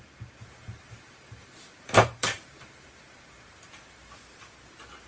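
Two sharp knocks close together about two seconds in, with soft low thuds before them and a few faint ticks after, from craft tools and paper being handled on a desk.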